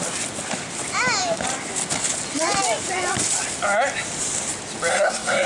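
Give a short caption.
Children's high-pitched shouts and exclamations.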